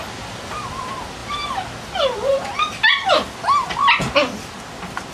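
Siberian huskies whining and yipping: a run of short high calls gliding up and down in pitch, starting about a second in and loudest around three to four seconds. A short sharp sound comes near the end.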